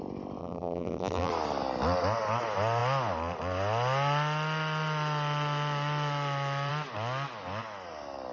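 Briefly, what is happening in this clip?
Stihl MS170 two-stroke chainsaw, fitted with an aftermarket HIPA carburetor, cutting through a dead fir log.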